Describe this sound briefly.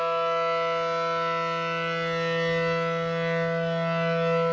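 Reverse-wired ACA Allertor 125 outdoor warning siren sounding its steady Alert tone: a loud, held chord of several pitches that never rises or falls, swelling and fading slowly as the rotating horns sweep past.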